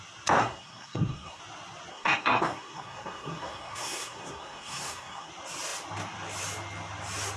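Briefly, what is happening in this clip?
Knife work at a wooden chopping board: scattered knocks of a cleaver on the board.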